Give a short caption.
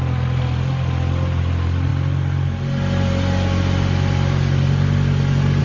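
Ventrac 4500Z compact tractor's diesel engine running steadily as the machine drives.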